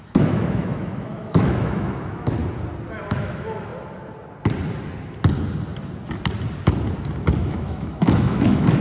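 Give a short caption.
Basketball dribbled on a wooden sports-hall floor.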